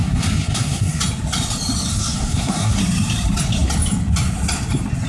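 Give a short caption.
Freight train of steel gondola cars rolling past close by: a steady low rumble of wheels on rail, with frequent sharp clicks and clanks from the wheels and running gear.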